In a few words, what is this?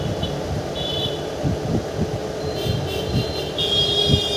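train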